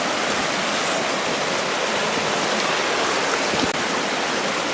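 Steady rushing of a shallow river flowing over a gravelly bed.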